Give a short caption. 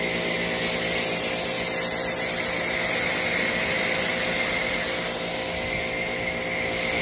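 Electric Karcher K1900 pressure washer (1900 PSI, 1.3 GPM) running with a foam cannon attached.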